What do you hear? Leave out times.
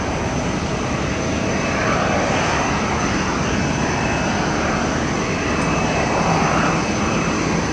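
Distant jet noise from a Boeing 737-800's CFM56-7B turbofan engines on final approach, a steady rushing sound with a thin high whine over it.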